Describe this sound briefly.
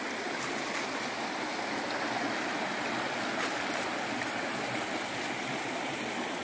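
A shallow rocky stream running steadily over stones and small rapids.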